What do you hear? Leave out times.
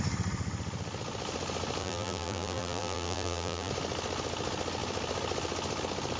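Small diesel engine of a rice thresher running steadily.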